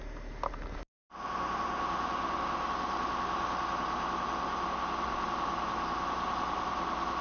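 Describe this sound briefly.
Exploration drill rig running steadily.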